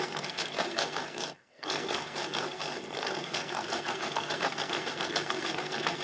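Domestic sewing machine doing free-motion embroidery, its needle stitching in a fast, even run over a steady motor hum. It stops for a moment about one and a half seconds in, then runs on at the same speed.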